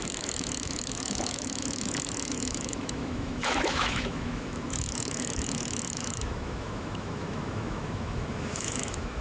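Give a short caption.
Water splashing and trickling at the lake surface.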